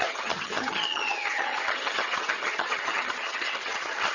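Audience clapping steadily, with a whistle falling in pitch about a second in.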